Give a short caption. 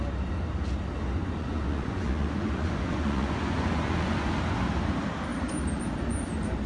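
Amtrak passenger cars (Amfleet II coaches and Viewliner cars) rolling past on the rails with a steady rumble and hiss of wheels on track.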